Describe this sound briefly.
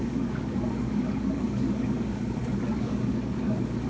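Steady low hum with a water-like hiss from aquarium equipment running, such as the tank's filtration or aeration, unchanging throughout.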